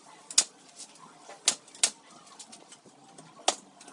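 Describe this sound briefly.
Pneumatic brad nailer running off an air compressor, driving 35 mm brads into pine pallet slats.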